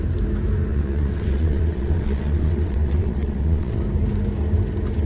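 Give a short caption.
Airliner cabin noise while rolling out on the runway after touchdown: a steady low rumble of the jet engines and wheels with a steady hum, slowly easing as the plane slows.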